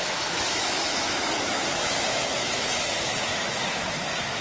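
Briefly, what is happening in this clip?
Boeing 747 jet engines passing low overhead on landing approach.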